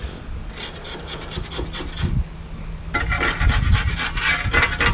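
Skim-coated fibre-cement board wall being rubbed down by hand: a scratchy, rasping rub that comes in strokes and grows louder and busier from about three seconds in.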